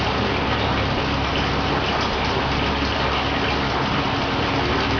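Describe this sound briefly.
High-pressure LPG burner firing under a large wok, giving a steady rushing noise with a faint low hum.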